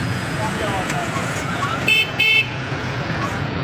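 A vehicle horn sounds two short toots about two seconds in, over the steady noise of busy street traffic.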